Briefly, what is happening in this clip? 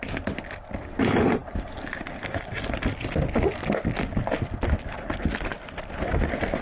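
A cardboard box of trading cards being opened and handled by hand: irregular crackling, knocks and scraping of card packaging.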